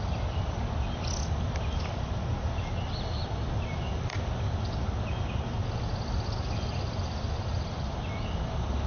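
Outdoor ambience with a steady low rumble, over which small birds give a few faint high chirps and a thin, faint trill. A single sharp click comes about four and a half seconds in.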